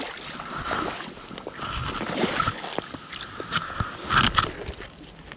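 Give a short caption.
A spinning reel being cranked and a hooked brown trout landed on the creek bank, splashing and flopping on dry leaves and gravel.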